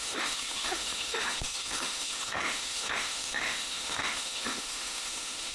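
Wooden pepper mill grinding black pepper in short twists, just under two a second, over the steady sizzle of cherry tomatoes and garlic frying in olive oil. The grinding stops near the end, leaving the sizzle.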